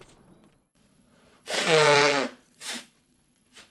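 A single loud vocal outburst from a person, about three quarters of a second long and falling in pitch, followed by a short breathy burst.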